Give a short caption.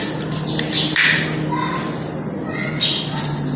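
A toy rubber-band revolver being handled and loaded.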